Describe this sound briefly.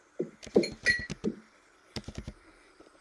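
Irregular soft thumps and knocks from hands pressing and patting sweet potato roti dough on a floured pastry mat.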